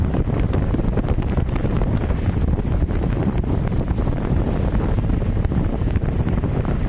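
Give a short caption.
Motorboat under way, with wind buffeting the microphone in a steady rush.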